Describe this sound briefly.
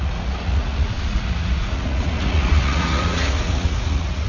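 City street traffic noise on a rainy day: a steady wash of cars on wet road.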